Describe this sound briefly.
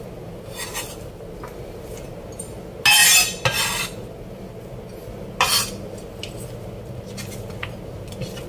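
Kitchen knife cutting raw green mango into strips on a cutting board.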